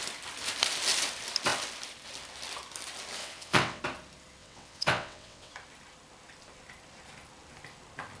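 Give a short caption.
Coton de Tulear puppies scuffling and playing in a wire pen.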